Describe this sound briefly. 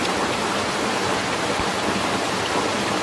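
Running water, a steady even rush.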